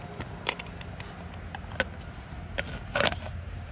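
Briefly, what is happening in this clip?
Aluminium pressure cooker lid being set on the pot and twisted shut.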